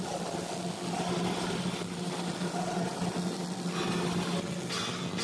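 Arc welding on a steel bar grating: the crackling, frying hiss of the welding arc, stronger and coming and going in the last couple of seconds, over a steady low hum.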